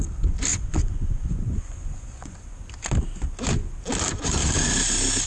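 Cordless drill-driver undoing the valve-cover bolts: several short bursts and clicks, then the motor runs for about a second near the end.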